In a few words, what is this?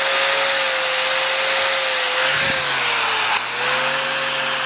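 angle grinder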